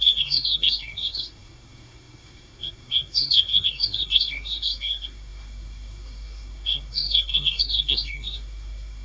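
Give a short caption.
Snow bunting singing.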